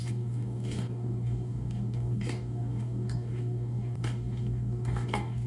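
A person chewing a crispy oven-baked taquito, the tortilla shell giving faint crunches every second or so. A steady low hum runs underneath.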